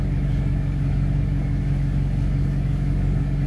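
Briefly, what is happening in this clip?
A bus engine heard from inside the passenger saloon, running steadily as a constant low drone with little change in pitch.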